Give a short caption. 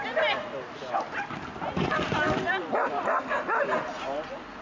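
A dog barking and yipping in short barks, in several runs of a few barks each, with a person's voice calling alongside.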